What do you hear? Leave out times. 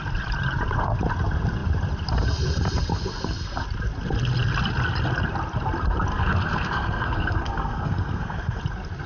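A scuba diver's breathing heard underwater through the camera.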